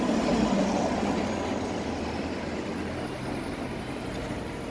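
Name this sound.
road traffic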